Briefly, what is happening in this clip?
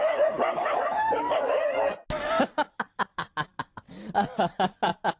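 A dog yelping and yipping: a wavering whine.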